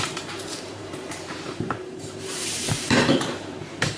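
Metal spoon clinking against a salt dish and a small pan as salt is scooped and added: a few light clicks, one louder clink about three-quarters through, with a short rustle just before it.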